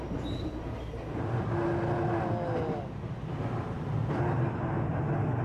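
The running noise of a 225-series electric train, heard from inside the carriage: a steady rumble of wheels on rail, with a few clicks near the start and a short whine about two seconds in.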